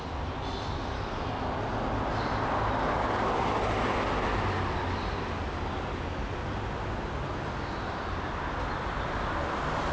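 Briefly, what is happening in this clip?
City road traffic: a steady low rumble of vehicles.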